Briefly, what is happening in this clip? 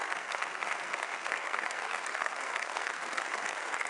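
Audience applause in a large hall.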